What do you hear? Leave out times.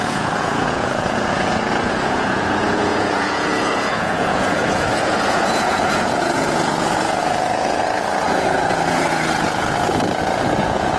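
Several go-kart engines running as karts lap the track, their pitch rising and falling as they speed up and slow down through the corners.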